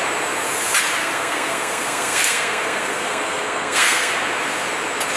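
Steady industrial factory noise, a hissing machine din with a faint high whine, with a brief whooshing swell about every second and a half.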